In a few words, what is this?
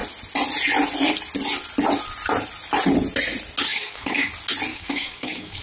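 frying pan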